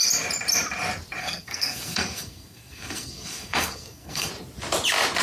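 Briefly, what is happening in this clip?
Baby Wolf loom's back beam being cranked to wind on the warp.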